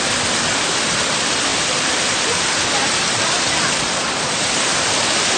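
Small rocky cascade waterfall: water pouring and splashing down stepped rocks into a pool with a steady rush.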